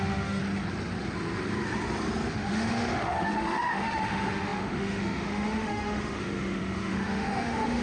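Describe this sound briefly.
Several race car engines running and revving as a field of old sedans, Crown Victorias among them, laps the track, with tires skidding through the turns. It is a continuous racket that swells and fades as cars pass.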